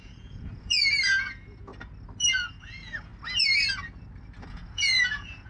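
Swing chains and hangers squealing in rhythm with the swing, one high gliding squeak on each stroke, about six in a row roughly a second apart. The squeal is the sign of the chains straining under the rider.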